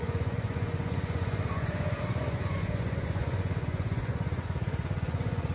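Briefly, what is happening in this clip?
Small engine of a Gould Safari Jeep ride car running steadily as the car drives slowly along its guide track.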